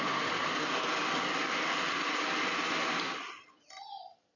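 Electric blender running steadily while it purées a liquid mixture in its plastic jar, then switched off a little over three seconds in and winding down.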